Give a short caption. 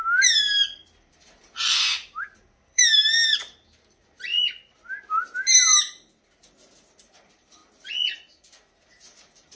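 Caged pet parrots calling.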